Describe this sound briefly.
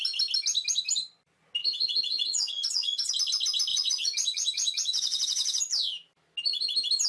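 Domestic canary singing.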